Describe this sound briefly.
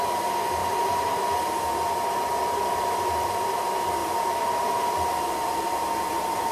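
Handheld hot-air blower (hair-dryer type) running steadily: rushing air with a high motor whine, blowing on the phone's back glass to soften the adhesive so the glass can be lifted.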